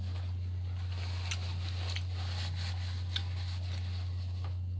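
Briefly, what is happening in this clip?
Close-miked chewing and mouth sounds of someone eating a forkful of baked salmon and vegetables.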